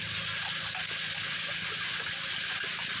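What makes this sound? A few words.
water splash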